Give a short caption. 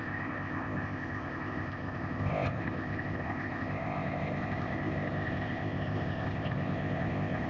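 Steady engine hum.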